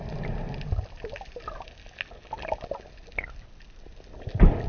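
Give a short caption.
Underwater sound of a speargun dive.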